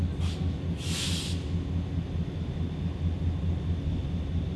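Diesel locomotive engine running steadily, a low even drone. A short burst of air hiss comes about a second in.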